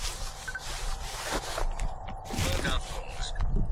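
Wind buffeting the microphone and trail noise from an electric mountain bike on the move, a steady low rumble under an uneven hiss with scattered clicks. A short voice-like call cuts in about two and a half seconds in.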